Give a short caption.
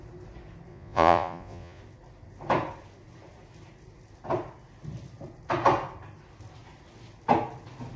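Kitchen dishes and utensils clattering.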